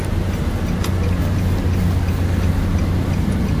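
Steady low rumble of a moving car heard inside its cabin: engine and road noise while driving along.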